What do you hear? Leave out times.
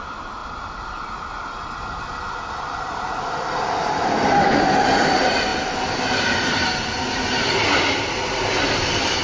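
Electric passenger train of the Swiss Federal Railways passing close by on overhead-wire track.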